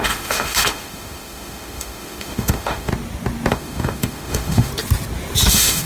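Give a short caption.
Light ticks and taps of paper stickers being peeled from a sticker sheet and pressed onto a paper planner page.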